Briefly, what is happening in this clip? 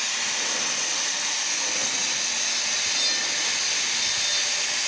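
Metabo KFM 15-10 F electric edge milling machine cutting a 1 mm chamfer along the edge of a steel plate. It is a steady, loud metal-cutting noise with a high whine, running unbroken under load.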